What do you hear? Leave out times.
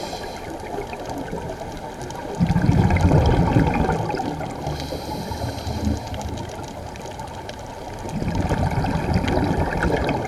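Scuba diver breathing through a regulator underwater.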